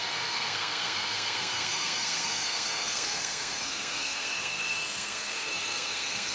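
Sliding compound miter saw running at full speed and cutting through a pressure-treated 4x4 post, a steady high whine over the noise of the blade in the wood.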